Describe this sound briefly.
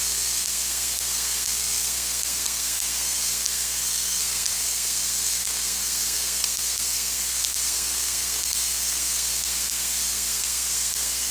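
No game sound.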